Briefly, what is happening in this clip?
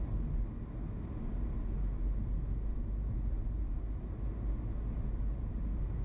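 A car driving along a road: a steady low rumble of tyre and engine noise.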